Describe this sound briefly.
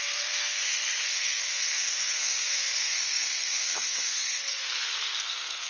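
Ingco angle grinder cutting into the metal housing of a car's LPG gas filter.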